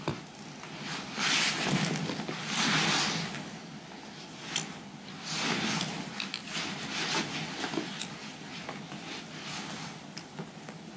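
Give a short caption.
Rustling and scraping of a dry pack's nylon webbing straps and hip belt being handled and worked on by hand during a repair, in irregular bursts with scattered clicks.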